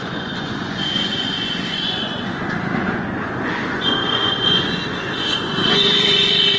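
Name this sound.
vehicle horn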